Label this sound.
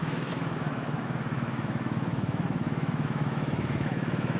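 vehicle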